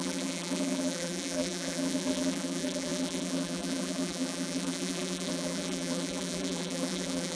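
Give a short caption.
Ducati Panigale V4 R race superbike's V4 engine idling steadily, with no revving.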